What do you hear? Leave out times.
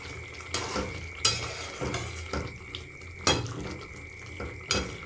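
A spatula stirring chicken curry with jackfruit seeds in a metal kadai, scraping and knocking against the pan at irregular intervals, over a faint sizzle of the frying gravy.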